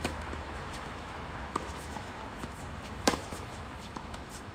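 Tennis ball being struck by racquets and bouncing on a hard court during a doubles rally: a few sharp pops, the loudest just past three seconds in.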